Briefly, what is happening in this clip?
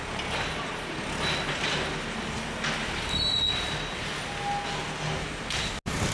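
JCB backhoe loader engine running while its arm demolishes a small brick and timber building.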